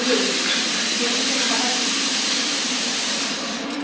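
Espresso machine steam wand hissing steadily, cutting in suddenly and fading out just before the end.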